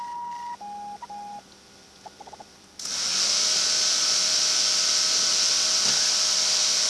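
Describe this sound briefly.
A vertical milling machine is stopped while the tube in its vise is moved, giving scattered clicks and knocks of metal being handled.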